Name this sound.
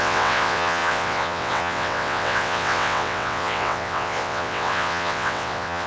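rain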